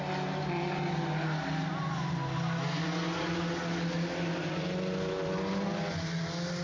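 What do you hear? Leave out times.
Speedway saloon cars racing on a dirt oval, several engines running hard at once, their pitch rising and falling as the drivers go on and off the throttle.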